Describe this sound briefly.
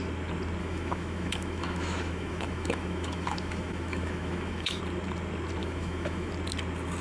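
Chewing a chocolate-shelled ice cream bar coated in almond pieces, with a few short sharp crunches.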